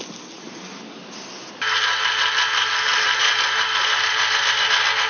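Bench drill press running, its bit boring into a walnut hammer handle. A steady machine hum comes in suddenly about two seconds in, after some light handling noise.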